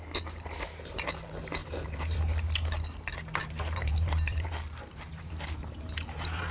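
Mukbang eating sounds: noodles being slurped, chewing, and sharp clinks of chopsticks and metal tongs against metal plates and the pan. A low hum swells and fades a few times underneath.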